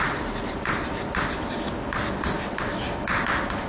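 Chalk writing on a chalkboard: a string of short scratches and sharp taps at irregular intervals as letters are formed.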